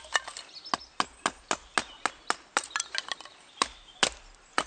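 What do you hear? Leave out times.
Wood being cut and split by hand: two runs of quick rasping strokes like a small saw or blade.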